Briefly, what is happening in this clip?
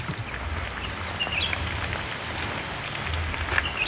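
Breaded chicken nuggets deep-frying in hot oil in a wok: a steady sizzle and bubbling, over an uneven low rumble.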